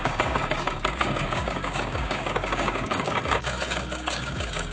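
Black domestic sewing machine stitching steadily, its needle mechanism running in a rapid, even clatter as it sews through knit fabric.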